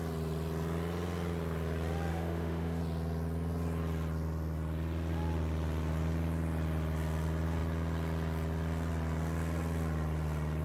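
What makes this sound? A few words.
tractor engine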